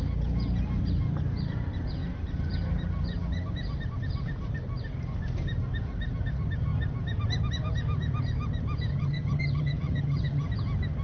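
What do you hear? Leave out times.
Farmyard birds calling.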